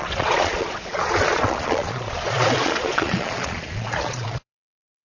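Small waves lapping at the edge of a sandbar, with wind on the microphone and a faint low hum that comes and goes; the sound cuts off suddenly near the end.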